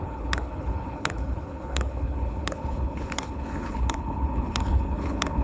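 Diesel heater's solenoid fuel dosing pump ticking, about one quiet tick every 0.7 seconds, as it pumps homemade biodiesel with a few air bubbles still in the line. A steady whine from the running heater sits underneath.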